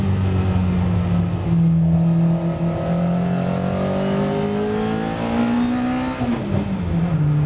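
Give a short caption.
Onboard sound of a Lola T292 sports-prototype racing car's engine under load on track.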